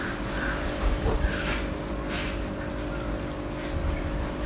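Water sloshing and trickling in a hatchery tank, with several short soft splashes as a basket of tilapia fingerlings is held and moved in the water. Under it runs the steady hum of an aerator.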